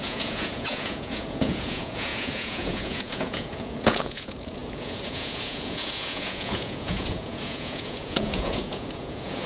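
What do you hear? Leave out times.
Plastic wrapping and packing material rustling and crackling without a break as it is handled close by, with many sharp clicks and small knocks through it.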